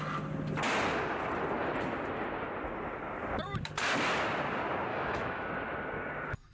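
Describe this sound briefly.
A 2S7 Malka 203 mm self-propelled gun firing: the vehicle's engine hums steadily.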